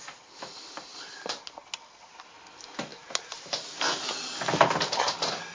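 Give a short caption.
Handling and movement noise in a small shower room.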